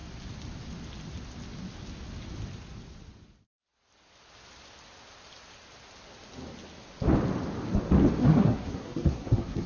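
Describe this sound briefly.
Thunderstorm.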